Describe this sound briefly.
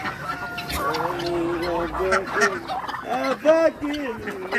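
A large flock of chickens clucking and squawking all at once, crowding in for feed, with roosters crowing now and then among the calls.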